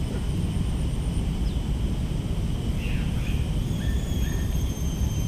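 Outdoor garden ambience: a steady low rumble under a thin, steady high-pitched whine, with a few short bird chirps about halfway through.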